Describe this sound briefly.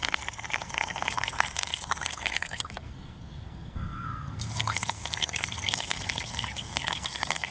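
Air from a deflating balloon escaping through a drinking straw under the water, bubbling and crackling steadily as it jets the Styrofoam toy boat along.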